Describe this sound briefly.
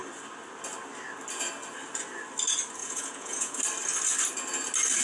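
Irregular metallic clinks and rattles of fencing wire and hardware being handled and tied off, a scatter of sharp clicks with several louder ones, heard played back through a television.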